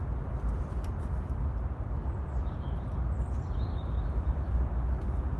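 Outdoor ambience dominated by a low rumble on the microphone, with a few faint bird chirps about halfway through and a couple of light clicks near the start.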